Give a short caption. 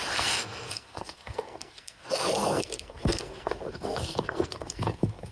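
Tall grass rustling and crackling close to the microphone as a person crouches and moves his hands and body through it, with scattered light knocks and snaps.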